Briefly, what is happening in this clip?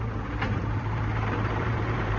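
JCB 8026 CTS mini excavator's three-cylinder diesel engine running steadily under hydraulic work.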